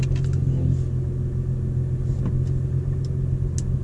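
2017 Nissan GT-R's twin-turbo 3.8-litre V6 idling steadily through a Boostlogic 4-inch catback exhaust, a low drone with a few light clicks in the first half second.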